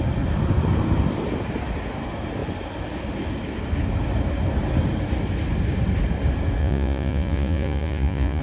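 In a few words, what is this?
freight train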